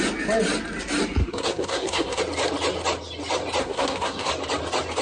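Whole cabbage rubbed back and forth on a large perforated steel grater, shredding it in rhythmic rasping strokes about three a second.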